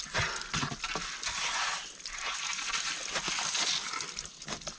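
Hands digging and scraping in snow and grit in a hollow under a rock, a gritty rustling broken by scattered sharp clicks, with one louder knock about one and a half seconds in.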